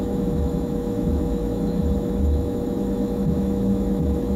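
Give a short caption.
Solar inverter-charger humming: a faint, steady electrical hum with a lower drone underneath that wavers in level.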